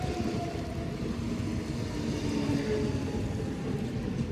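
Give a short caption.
Electric S-train on the track, its motor whine slowly falling in pitch as it slows, over a steady rail rumble that grows louder.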